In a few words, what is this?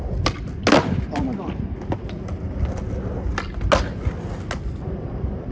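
skateboard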